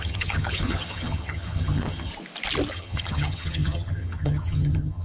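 Canoe being paddled: paddles splashing in the water, with several sharp knocks along the way.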